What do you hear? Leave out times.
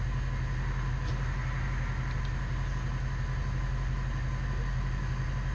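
Bucket truck engine running steadily at idle.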